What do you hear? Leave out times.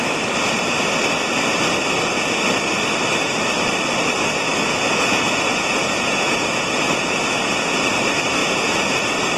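Whitewater pouring over a rocky drop in a river running high, a loud, steady, unbroken rush of churning water.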